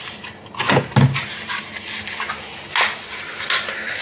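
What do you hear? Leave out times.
A string of sharp clicks and knocks, about seven in all, from small hard objects being handled and set down.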